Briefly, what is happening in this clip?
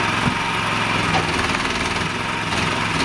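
Small engine of a remote-controlled shed buggy running steadily at a constant speed.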